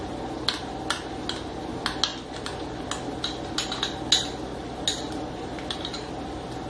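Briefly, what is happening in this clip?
Metal spoon clinking and scraping against a metal kadhai as cream is spooned into thick tomato gravy and stirred in: irregular clinks.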